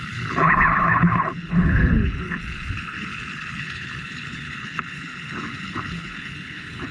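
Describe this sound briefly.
Muffled underwater noise picked up by a submerged action camera in its waterproof housing.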